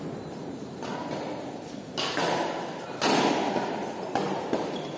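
Badminton rackets striking a shuttlecock in a doubles rally: sharp smacks about a second apart, echoing in a large gym hall, with a short rising squeak just before the last and loudest hit.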